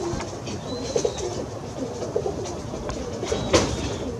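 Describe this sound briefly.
Pigeons cooing, several voices overlapping in a steady low warble.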